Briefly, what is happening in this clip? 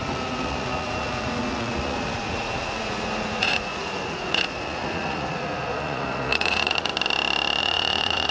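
Motorcycle engine running and changing speed, its pitch falling and rising repeatedly.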